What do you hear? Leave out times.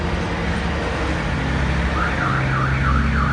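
Street traffic: a steady low rumble of vehicle engines.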